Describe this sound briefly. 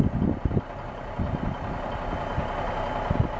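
Caterpillar 3406 diesel engine of a dump truck running steadily while the dump bed is lowered.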